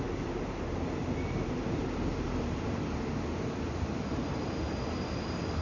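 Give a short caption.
SRT CDA5B1 diesel-electric locomotive, built by CRRC Qishuyan, running past as it arrives at the platform.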